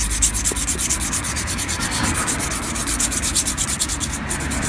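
800-grit sandpaper rubbed back and forth along the edge of a vegetable-tanned leather piece: a steady rasping of quick, even strokes, several a second. This is the final sanding of the leather edge, with hardly any dust coming off at this stage.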